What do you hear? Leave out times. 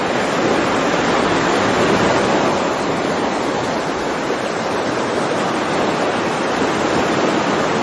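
Ocean surf.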